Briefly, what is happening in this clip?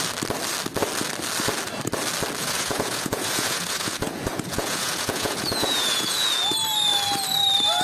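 Aerial fireworks going off in rapid, loud bangs and crackles.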